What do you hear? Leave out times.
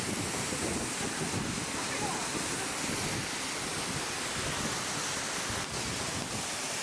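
Rushing water of a waterfall stream, a steady noise.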